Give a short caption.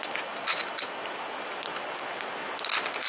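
A hand-held fire striker struck again and again to throw sparks into a wad of dryer lint.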